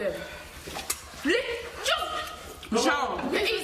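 Excited voices of several people, with short high cries that slide sharply upward, about one and a half seconds in and again about three seconds in.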